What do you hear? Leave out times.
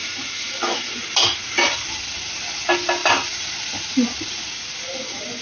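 Spatula scraping and knocking against a nonstick kadai as chopped vegetables and masala are stirred while they fry, over a faint sizzle.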